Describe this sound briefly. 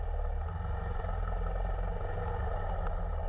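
KTM 525 EXC enduro motorcycle's single-cylinder four-stroke engine running on the move at steady throttle.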